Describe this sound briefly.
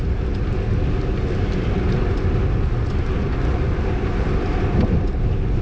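Steady rumble of a moving vehicle.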